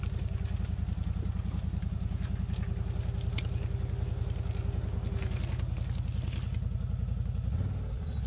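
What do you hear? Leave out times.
CFMOTO ZFORCE 950 HO Sport side-by-side running steadily under way.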